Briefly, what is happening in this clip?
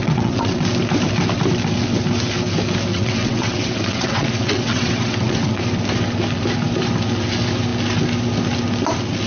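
Food frying in a stainless steel wok: a steady sizzle, with a metal spatula scraping and tapping against the pan as cooked rice is tipped in and stirred through fried onion and egg.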